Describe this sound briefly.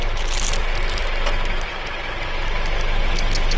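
Steady low rumble of an engine running.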